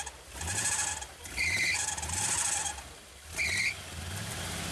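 Square-body Chevy pickup engine revving in repeated bursts as the truck rocks and spins its tires in deep snow, with a short high squeal on two of the revs. Onlookers take the sound as a sign that something on the truck is hurting.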